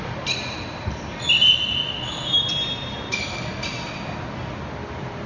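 Athletic shoes squeaking sharply several times on a hardwood gym floor, the loudest squeak about one and a half seconds in, with a few dull thuds of a ball bouncing on the floor.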